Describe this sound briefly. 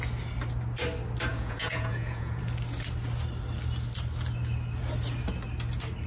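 Torque wrench and ratchet clicking as exhaust manifold nuts are tightened to spec.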